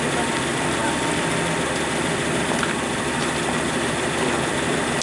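Small vintage car's engine idling steadily under a constant background hiss.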